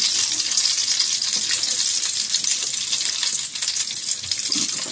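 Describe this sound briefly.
Potato cutlets shallow-frying in hot oil in a nonstick pan: a steady high sizzle with fine crackling, with a few soft knocks of a wooden spatula as the golden-brown cutlets are turned and lifted out.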